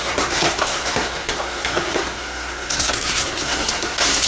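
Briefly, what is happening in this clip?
Rustling and handling noises as a coat and a bag are handled, with scattered clicks and taps.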